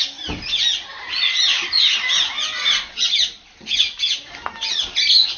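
Flock of budgerigars chattering: many quick chirps and warbles overlapping without a break.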